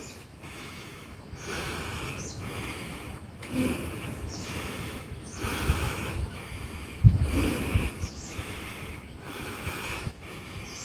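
Forceful breathing through the nose, one nostril held shut by the fingers, in a steady run of breaths about a second each: alternate-nostril pranayama breathing. A few low thumps come near the middle.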